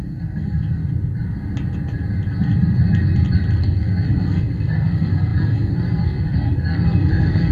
Mill Ln, Kirkby Stephen, UK - Wire Fence and a stick
Barcus Berry contact mic stuck on a wire fence. My daughter walking starting about 30m away trailing a stick along the fence towards the mic, then walking away again.